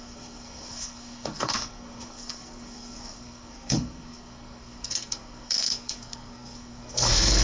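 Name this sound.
sewing machine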